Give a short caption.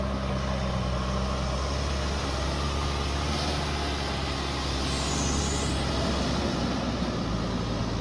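JCB 3DX backhoe loader's diesel engine running, its pitch rising and falling several times as it is throttled up and down, with water splashing and rushing around the wheels and bucket as it drives through a shallow river.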